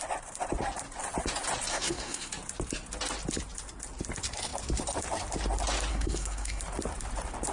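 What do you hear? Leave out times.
Many sharp clicks and knocks at an irregular pace, over a faint hiss.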